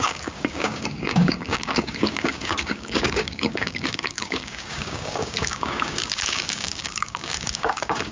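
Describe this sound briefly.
Crispy battered fried chicken, sauced with garlic, being bitten and chewed close to the microphone: the crust crunches and crackles.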